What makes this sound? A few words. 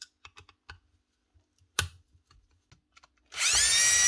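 drill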